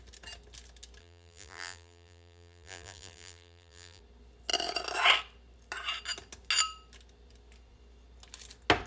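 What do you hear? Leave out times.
A metal spoon scrapes and clinks against a ceramic bowl and scoops sticky fried rice in scattered clicks and scrapes. Aluminium foil crinkles now and then as the rice is pressed into a foil-lined dish.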